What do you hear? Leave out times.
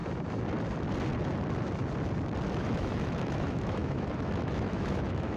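Wind buffeting a phone microphone held out of a moving car's window: a steady rushing noise.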